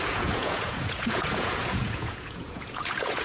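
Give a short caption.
Shallow harbour water splashing and sloshing as a fish is handled in it around a wading man's hands and legs, with a few brief sharper splashes.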